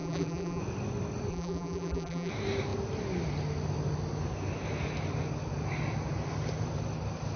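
Crickets chirping at night, over a steady low hum that drops in pitch about three seconds in.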